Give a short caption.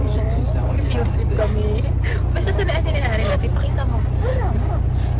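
Bus engine and road rumble heard from inside the passenger cabin: a loud, steady low drone, with voices chattering over it.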